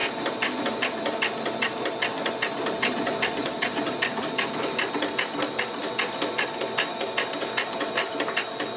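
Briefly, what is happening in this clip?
Electric sewing machine running steadily, stitching a seam with a rapid, even ticking over a steady motor whine.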